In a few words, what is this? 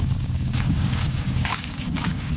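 footsteps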